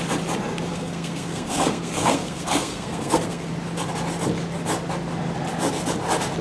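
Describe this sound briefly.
Pencil scratching across paper in many quick, uneven sketching strokes, with short pauses between them.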